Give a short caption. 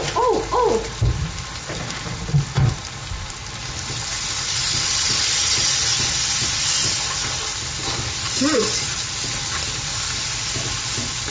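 Sliced onion, chili and garlic sizzling in hot oil in a wok while a wooden spatula stirs and scrapes them.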